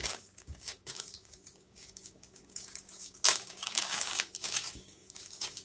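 Clear plastic Estaz packet crinkling and rustling as it is handled to take out the chenille. The crackling is faint and irregular, with a louder stretch about three seconds in.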